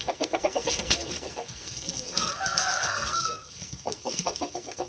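Chickens clucking in quick runs of short notes, with one drawn-out call a little over two seconds in.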